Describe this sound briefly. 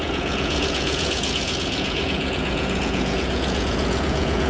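Victorian Railways T-class and P-class diesel-electric locomotives working under power as they approach, a steady diesel engine drone.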